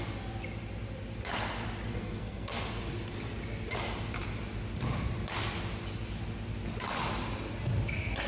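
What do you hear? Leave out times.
Badminton rackets striking a shuttlecock in a rally.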